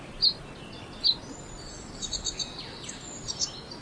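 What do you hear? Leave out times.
Small songbirds chirping: many short, high, sharp calls scattered irregularly. A few lower notes come in two brief runs, over a quiet background hiss.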